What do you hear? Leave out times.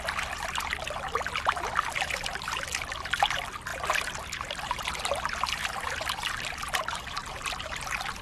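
Running water trickling steadily, with a faint low hum beneath it.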